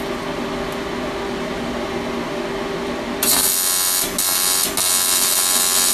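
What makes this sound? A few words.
welding arc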